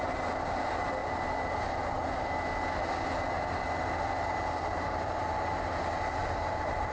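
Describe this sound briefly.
Case IH Quadtrac tracked tractors working under load, pulling cultivators through stubble: a dense, steady run of engine and track noise with a thin high whine.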